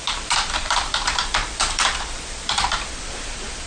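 Typing on a computer keyboard: a run of quick, irregularly spaced keystrokes as a short name is typed in.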